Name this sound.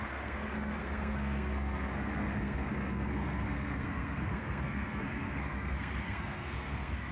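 vehicle engine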